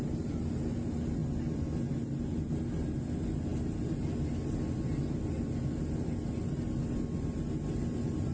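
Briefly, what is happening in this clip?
Steady roar of a jet airliner's engines and rushing air as heard inside the passenger cabin during the climb after takeoff, with a low steady hum running through it and a high hiss above.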